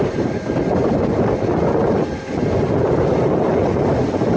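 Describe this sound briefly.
Mobile crane's diesel engine running with a steady hum.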